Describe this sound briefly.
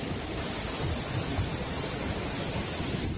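Steady, loud rush of fast-flowing water, shifting slightly in tone a few times.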